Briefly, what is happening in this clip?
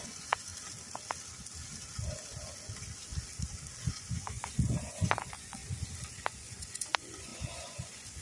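Steaks sizzling on the grate of a charcoal kettle grill over open flame: a steady hiss with scattered pops and crackles.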